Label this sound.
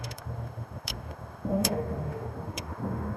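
vehicle engine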